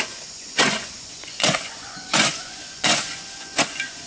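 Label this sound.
hoe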